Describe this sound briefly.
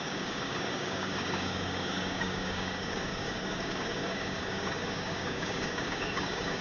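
Kubota combine harvester's diesel engine running steadily, a low hum that swells and fades a little over a constant wash of machine noise.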